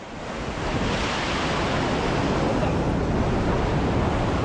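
Ocean surf washing over a rock ledge, a continuous rushing wash that builds up in the first second and then holds steady, with wind buffeting the microphone.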